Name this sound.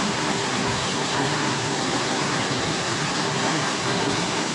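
noise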